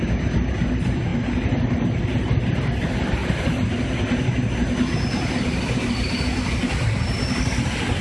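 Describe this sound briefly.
An EN57 electric multiple unit pulling slowly into the platform: a steady low rumble of wheels and running gear.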